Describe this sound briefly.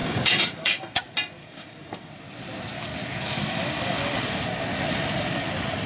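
Metal spatula knocking and scraping on a flat steel griddle.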